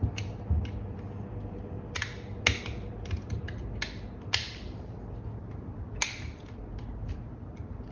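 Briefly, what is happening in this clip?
Plastic parts of a Braun Series 5 electric shaver's housing and head clicking and snapping as they are pressed and fitted together: a dozen or so sharp, separate clicks at irregular intervals.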